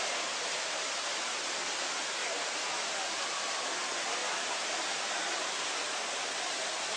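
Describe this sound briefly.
Water of the Trevi Fountain pouring over its stone rock cascades into the basin: a steady, even rush.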